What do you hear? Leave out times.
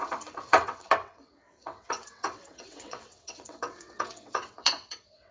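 Wire whisk beating thick besan (gram-flour) batter in a glass bowl, clicking and scraping against the glass in quick, irregular strokes while the flour and water are whisked smooth to keep lumps from forming.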